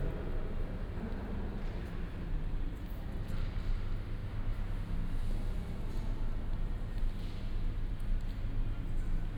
Maribor, station hall
Maribor, Slovenia, main station hall ambience and short walk out, binaural.
16 November 2011, ~16:00